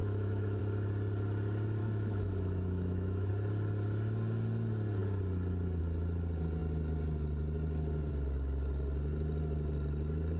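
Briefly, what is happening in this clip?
Diesel engine of a Cat 627 scraper running loud as it hauls dirt, heard from the cab. Its pitch drops and comes back up several times.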